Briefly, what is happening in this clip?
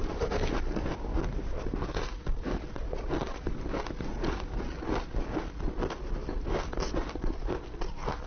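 A person chewing soft, crumbly frozen purple ice close to the microphone: a dense run of small crunching crackles.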